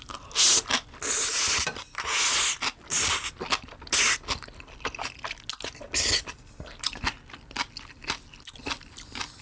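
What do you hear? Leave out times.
Close-miked eating sounds: noodles and green onion kimchi being slurped and chewed, with many short wet mouth clicks and crunches and several longer, louder slurps spread through.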